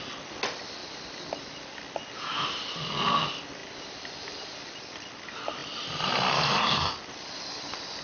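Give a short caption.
A man snoring in his sleep.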